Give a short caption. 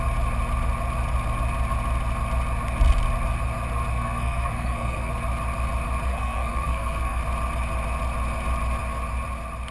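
Straight-piped Dodge Ram 2500's inline-six Cummins turbo-diesel heard from outside by the rear wheel: loud at road speed with tyre and wind noise, the engine note falling as the truck slows.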